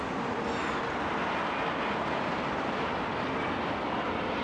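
Steady hiss of road traffic from passing cars and trucks.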